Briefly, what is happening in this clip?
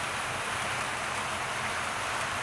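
00 gauge model trains running on the track: a steady whirr and rolling rumble of small locomotive motors and wheels on the rails.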